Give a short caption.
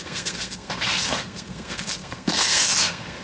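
Gym chalk being rubbed and crushed by hand through a stainless steel mesh sieve and stirred in the powder: a dry, scratchy rasping.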